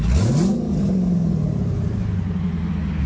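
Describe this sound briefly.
Chrysler 300C's swapped-in 6.1-litre SRT8 Hemi V8 running through an upgraded exhaust, idling.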